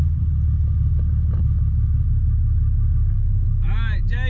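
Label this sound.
truck engine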